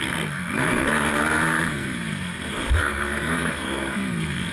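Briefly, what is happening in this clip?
Honda 250R motocross bike's engine revving hard and falling back over and over as it is ridden around a dirt track, heard from the rider's helmet camera.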